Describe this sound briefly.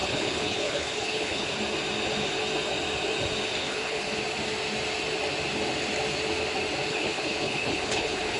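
Anycubic Kobra Max 3D printer running mid-print: the steady hiss and hum of its cooling fans, with the stepper motors whirring in short spells as the print head moves.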